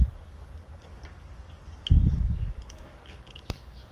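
Light metallic clicks of needle-nose pliers working a spring clip on a carburetor vacuum hose. There is a short low thud just after the start and a louder dull rumble of handling about two seconds in.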